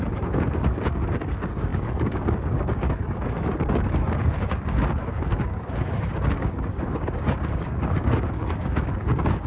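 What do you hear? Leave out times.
Running noise of a moving passenger train: the steady rush of its wheels on the rails, with wind buffeting the microphone held out beside the coach.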